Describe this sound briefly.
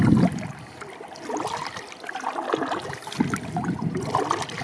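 Kayak paddle strokes dipping and splashing in the water.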